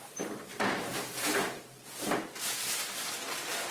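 Kitchen handling noises: about five short rustles and knocks over three seconds as items are moved and handled.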